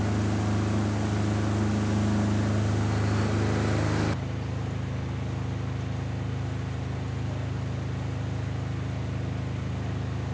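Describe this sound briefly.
Fire engine engines and pumps running with a steady low hum over a hiss of water spraying from hoses; the hum changes pitch abruptly several times.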